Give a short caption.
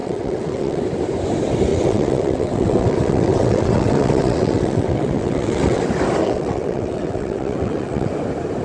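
Atlantic surf breaking over rocks: a continuous rush of waves that swells and eases.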